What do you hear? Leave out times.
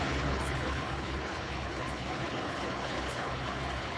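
Lockheed P-3C Orion's four Allison T56 turboprop engines running at low power as the aircraft taxis on the ground.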